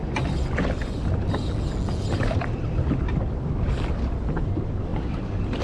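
Wind buffeting the microphone over choppy water slapping against a Sea-Doo FishPro Trophy jet ski's hull, with irregular splashy slaps.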